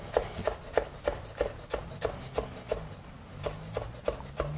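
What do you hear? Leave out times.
Chef's knife chopping cucumber into small dice on a wooden cutting board.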